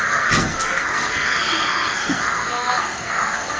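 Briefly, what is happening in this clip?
Birds calling in the trees: a dense run of quick chirps throughout.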